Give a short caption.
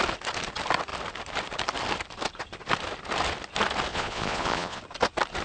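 Plastic zip-top bag crinkling and dry, crunchy freeze-dried macaroni and cheese pieces crackling as they are broken up and poured into a mylar pouch: a steady busy crackle of many small clicks.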